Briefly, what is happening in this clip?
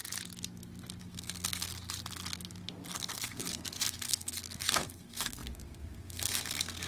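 Clear plastic bags around mini squishy toys crinkling as fingers handle them, with a few sharper crackles now and then.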